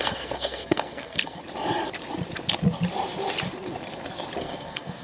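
Close-up eating sounds: chewing and sucking meat off pork back bones, with scattered clicks of chopsticks and tongs against steel bowls and a short sucking slurp about three seconds in.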